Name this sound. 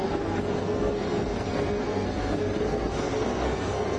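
fire truck siren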